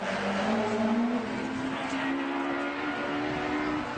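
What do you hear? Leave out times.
Rally car engine revving hard as the car comes down the stage.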